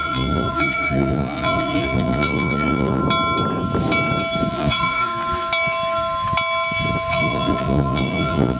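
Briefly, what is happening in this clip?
Replica Union Pacific No. 119 steam locomotive's bell rung over and over in a steady rhythm.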